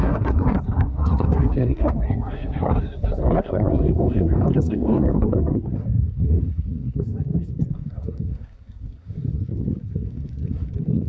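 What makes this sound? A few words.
wind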